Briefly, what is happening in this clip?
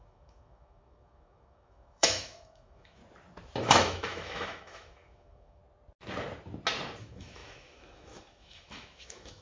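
Scattered sharp metallic clicks and knocks from hand work with pliers on a motorcycle drive chain and its split link.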